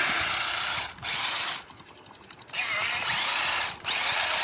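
Small electric motors of a battery-powered RC stunt car whirring as its wheels spin and churn in loose wheat straw: the car is stuck and cannot drive on the straw. The whirr stops for about a second near the middle and drops out briefly twice more.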